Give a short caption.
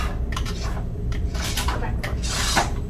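Small VEX IQ competition robot driving in short stop-start runs, its motors and plastic parts scraping and knocking against plastic game pieces on the field. The clatter is irregular.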